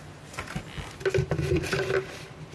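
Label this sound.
object handling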